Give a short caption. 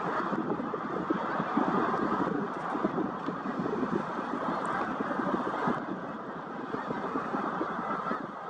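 A huge flock of thousands of snow geese calling at once as many take flight.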